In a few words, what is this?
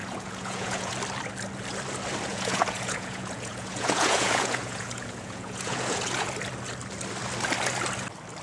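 lake waves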